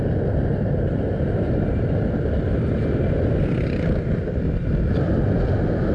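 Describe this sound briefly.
Bajaj Pulsar 200NS single-cylinder engine running as the motorcycle is ridden along the road, with wind rushing over the microphone.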